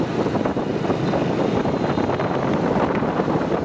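Wind rushing steadily over the microphone on a moving TVS motorcycle, with the bike's engine and road noise underneath.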